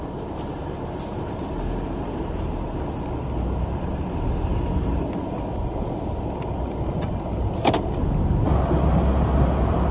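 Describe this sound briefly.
Road traffic noise.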